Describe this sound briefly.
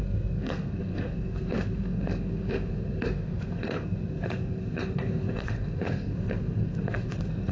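Close-miked crunching bites and chewing of dry edible chalk (Vasilpolye chalk): sharp crisp cracks scattered throughout.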